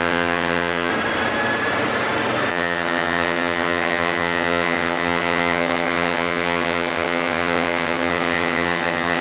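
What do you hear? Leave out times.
BMW X6 M50d's tri-turbo 3.0-litre inline-six diesel running under load on a chassis dynamometer, the wheels driving the rollers, with a steady rush of noise and a whine that slowly rises and falls in pitch.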